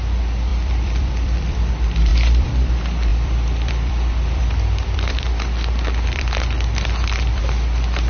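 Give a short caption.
Paper being handled and crinkled during craft work, with scattered short crackles and clicks, over a steady low hum.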